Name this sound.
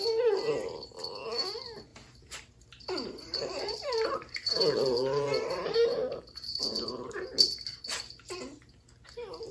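dog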